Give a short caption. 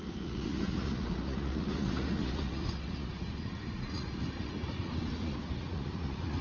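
Diesel-hauled intercity passenger train running through a station without stopping.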